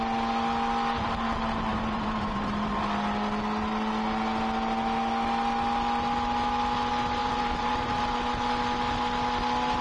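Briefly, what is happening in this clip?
Motorcycle engine running steadily at road speed, its pitch rising and falling gently as the speed changes.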